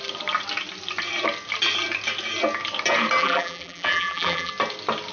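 Ginger-garlic paste frying in hot ghee in a metal cooking pot, sizzling while it is stirred, the utensil scraping and clinking against the pot. In the second half the stirring strokes come quicker, about three a second. The paste is being fried just long enough to cook off its raw taste, not browned.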